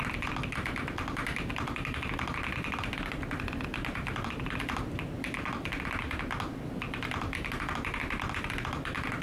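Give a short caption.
Fast, continuous typing on the Louise, an Alice-layout mechanical keyboard with a forged carbon fibre plate, Holy Boba tactile switches and PBTfans Twist PBT keycaps.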